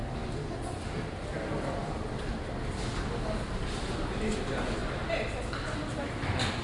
cologne - bonn, airport, ankunft b
soundmap: köln/ nrw
atmo im ankunfsbereichb des koeln - bonner flughafens, abends
project: social ambiences/ listen to the people - in & outdoor nearfield recordings - listen to the people
5 June, ~16:00